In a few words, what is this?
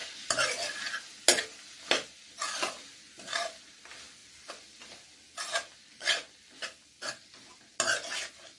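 stirring spoon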